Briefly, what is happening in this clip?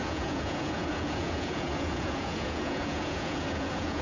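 Long freight train of open steel box wagons rolling past: a loud, steady rumble of wheels on rails, with a faint steady tone running through it.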